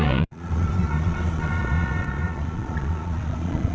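Street traffic noise with a horn sounding one long, steady note for about two seconds, after a brief crowd din is cut off half a second in.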